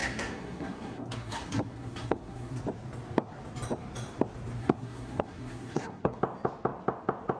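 A large kitchen knife slicing through a block of yellow jelly and knocking on a wooden cutting board at each stroke. The strokes come about two a second, then quicken to several a second from about six seconds in.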